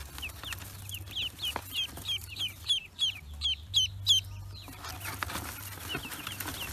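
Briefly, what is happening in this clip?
Newly hatched ducklings peeping.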